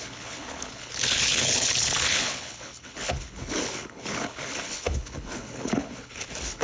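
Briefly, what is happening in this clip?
A soapy sponge being squeezed and worked by rubber-gloved hands: crackling, squishing squeezes.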